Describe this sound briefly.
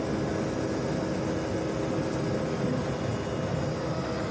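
Sugar beet cleaner-loader machinery running steadily: a constant heavy diesel engine drone with a steady hum.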